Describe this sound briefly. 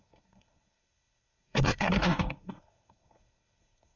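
A swelling rush of noise from a large flock of ducks lifting off the marsh.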